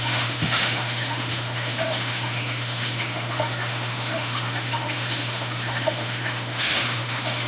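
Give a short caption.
Steady low electric hum with running, trickling water, typical of an aquarium filter or pump.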